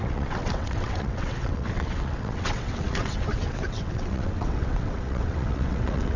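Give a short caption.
Car driving slowly over a rough, potholed gravel road.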